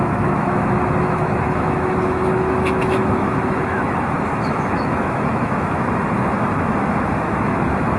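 Steady low outdoor rumble, like distant road traffic, with a faint hum through about the first half.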